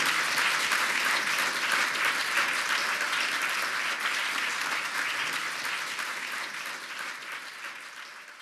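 Audience applauding, a steady clatter of many hands clapping that dies away over the last few seconds.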